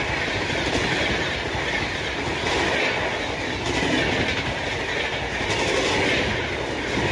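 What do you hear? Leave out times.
Electric-hauled express train with LHB coaches passing close at speed: a steady rushing din with clickety-clack of wheels over rail joints.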